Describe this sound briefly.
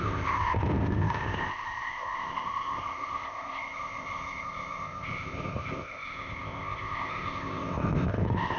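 Dodge muscle car driven hard from inside the cabin, the engine revving up and down as it accelerates and slides.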